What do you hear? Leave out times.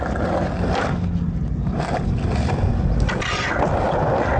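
Skateboard wheels rolling steadily over smooth concrete, with a few sharp clacks of the board hitting the ground scattered through.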